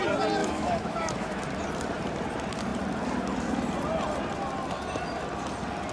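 Outdoor crowd with shouting voices, over the clatter of many booted feet running on a tarmac road.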